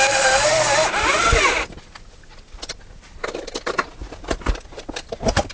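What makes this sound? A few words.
cordless drill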